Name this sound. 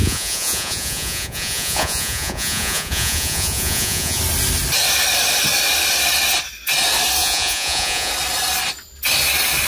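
spray gun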